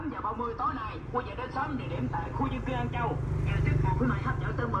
Speech > Solo speech
Chân Trọng Mời Đến Khu Dân Cư An Châu 20:30 Giờ
Man drive motorcycle and advertize event in An Châu. Record use iPhone 7 Plus smart phone. 2025 12.29 16:58
voice, advertize, man